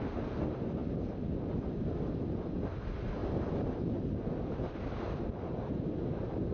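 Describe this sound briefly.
Wind rushing and buffeting over the microphone of a motorcycle moving at speed, a steady, dense low rumble with road noise beneath it.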